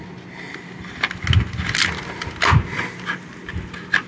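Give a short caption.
Small grey cardboard box being handled and pried open by hand: scattered cardboard scrapes and taps.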